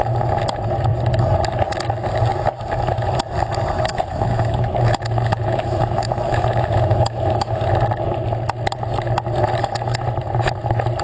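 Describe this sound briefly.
Continuous riding noise from a fast descent on a dirt trail: a steady drone with frequent small rattles and knocks from the bumpy ground.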